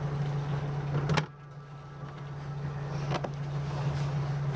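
Sailboat's inboard diesel engine idling with a steady low hum. A sharp knock comes about one and a half seconds in, after which the sound is quieter for a moment and builds back up, with another click a couple of seconds later.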